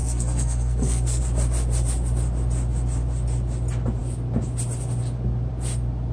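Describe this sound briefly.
Repeated irregular rubbing, scratching strokes of an artist's drawing or painting tool working across the surface of a study, over a steady low hum.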